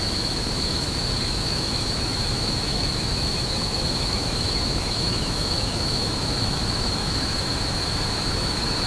Békés, Hungary - Hometown night ambient
Hometown night ambient
DR-44WL, integrated microphones.
Early night soundscape, birds (phesant and others I don't know), Melolontha melolontha, small frogs(?) lurking around.
Dog barking and passing cars.
The location is approximate due privacy concerns.
Alföld és Észak, Magyarország